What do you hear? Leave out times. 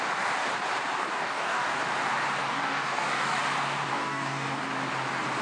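Steady roar of heavy freeway traffic.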